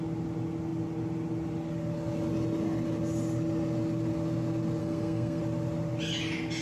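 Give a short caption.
Steady motor hum of a running kitchen appliance with a few fixed tones.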